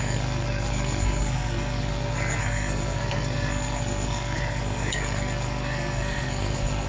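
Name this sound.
bird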